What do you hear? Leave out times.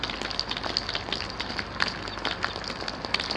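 Light rain falling: scattered raindrops ticking irregularly over a faint steady hiss.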